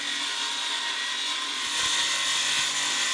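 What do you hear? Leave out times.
Makita 6.5-inch cordless circular saw, fitted with a 40-tooth finish plywood blade, ripping a long cut down a plywood sheet, a steady whine of the blade in the wood.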